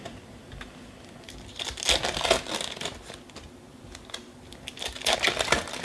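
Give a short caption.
Foil trading-card pack wrappers crinkling and tearing as packs are ripped open one after another.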